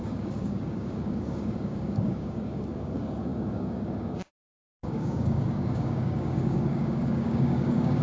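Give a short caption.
Onboard a KiHa 40 diesel railcar under way.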